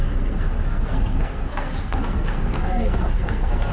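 Horse hooves clip-clopping on cobblestones, a run of irregular knocks.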